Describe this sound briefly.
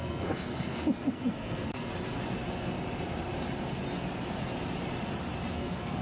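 Steady hiss of pancakes cooking in a pan over a gas burner.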